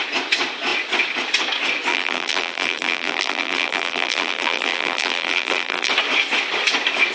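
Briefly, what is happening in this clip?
GWR 1366-class pannier tank locomotive 1369 working along the line, heard from its footplate: a fast, even beat of exhaust and wheel-on-rail clatter.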